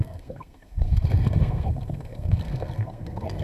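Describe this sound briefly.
Scuba diver breathing through a regulator underwater: a short hiss of air on each inhale.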